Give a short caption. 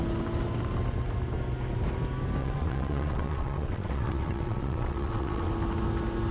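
Yamaha YXZ 1000R side-by-side's three-cylinder engine driving over sand dunes.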